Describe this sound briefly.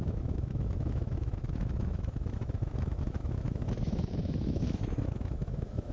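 Airflow from paragliding flight buffeting the camera's microphone.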